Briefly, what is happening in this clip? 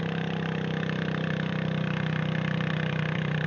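Modified garden pulling tractor's engine running hard at steady revs as it drags a weight-transfer sled, growing gradually louder as it comes closer.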